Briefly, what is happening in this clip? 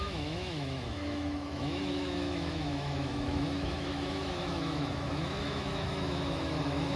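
Liebherr PR 746 crawler dozer's diesel engine working under load as it pushes earth, its pitch rising and falling.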